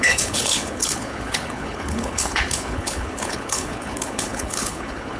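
Crisp golgappa (pani puri) shells crackling as fingers poke them open and they are crunched, a scatter of short sharp cracks and clicks, busiest about half a second to a second in.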